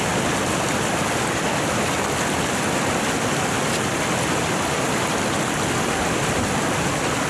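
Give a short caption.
Fast mountain stream rushing over rocks: a steady, loud rush of water.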